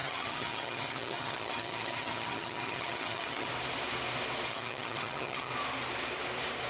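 Wood lathe running steadily with a hum and a thin high whine, while a cloth wipes sanding sealer onto the spinning hackberry workpiece. The whine and hum stop near the end.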